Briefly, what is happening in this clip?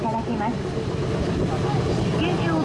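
Steady running noise inside a descending aerial ropeway cabin, with a recorded guide announcement in English playing over the cabin speaker.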